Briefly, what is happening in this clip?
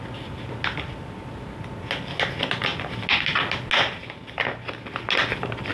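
Packaging pouches crinkling as they are handled and opened by hand.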